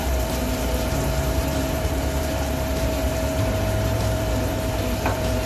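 Julienned carrots cooking in melted butter in a stainless steel sauté pan over a gas flame, a steady sizzle over a constant background hum with a steady tone. A light click near the end.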